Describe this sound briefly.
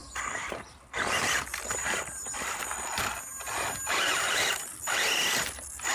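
Electric drivetrain of an Axial Wraith 1/10-scale RC rock crawler working in stop-start bursts as it climbs a boulder: motor and gear whine with clicking, and tyres scraping on rock.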